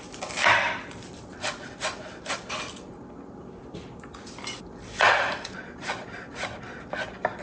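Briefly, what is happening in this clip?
Chef's knife chopping shallot and slicing squash on a wooden cutting board.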